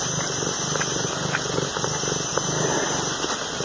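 Domestic cat purring faintly and steadily, with a few small clicks from licking its paw.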